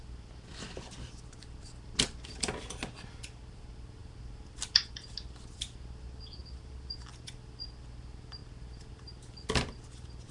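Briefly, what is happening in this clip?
Scissors snipping paper a few times, with faint paper handling between the cuts.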